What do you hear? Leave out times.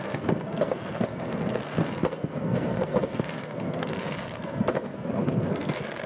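Fireworks and firecrackers going off in great numbers at once: a continuous din of overlapping bangs, pops and crackling with no pause.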